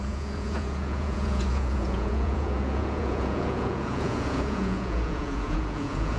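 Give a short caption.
Doosan wheeled excavator's diesel engine running under load while it digs and swings, its pitch rising and falling as the hydraulics work. A few sharp knocks.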